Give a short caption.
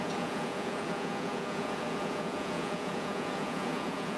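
Multitec G5 variable-repeat web offset press running at a steady speed, a constant mechanical hum with several steady tones over a whirring noise.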